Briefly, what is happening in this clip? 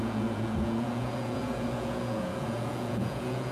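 A steady machine hum like a fan or air conditioner.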